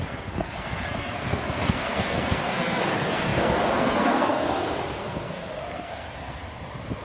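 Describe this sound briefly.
Boeing 737-800 jet airliner's CFM56 engines passing low overhead on landing approach with its gear down.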